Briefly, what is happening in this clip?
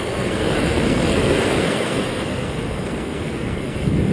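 Surf breaking and washing up a sandy beach, with wind rumbling on the microphone; the wash swells and eases a few times.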